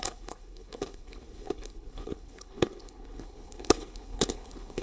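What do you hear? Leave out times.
Biting and chewing pieces of Ural edible clay soaked in blue Uzbek clay.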